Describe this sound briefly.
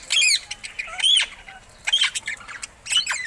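A mixed flock of cockatiels and budgerigars calling: bursts of quick chirps and harsh squawks, with quieter pauses in between.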